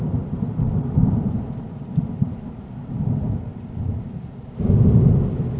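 Rolling thunder: a low rumble that swells and fades, surging louder about four and a half seconds in.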